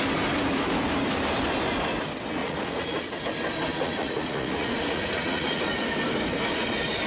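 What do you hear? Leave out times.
Freight train of loaded flatcars rolling past: steady rumble and clatter of steel wheels on the rails, with high-pitched wheel squeal coming and going.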